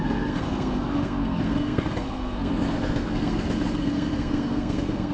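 Yamaha RX-King's two-stroke single-cylinder engine running at low, fairly even revs while the bike is ridden along a road, its pitch wavering only slightly.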